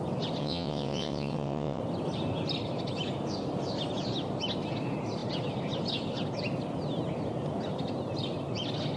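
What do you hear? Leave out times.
Many small birds chirping busily and without a break over a steady low background hum.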